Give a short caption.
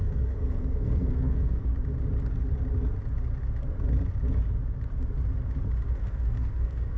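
Steady low rumble of a moving Amtrak passenger train heard from inside the car, with a faint hum of steady tones running under it.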